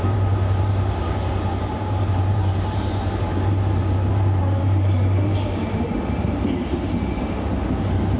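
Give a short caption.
Arriva Trains Wales diesel train moving slowly past the platform, its engine giving a steady low drone.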